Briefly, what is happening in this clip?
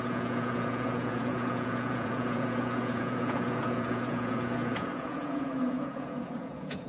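Metal lathe running.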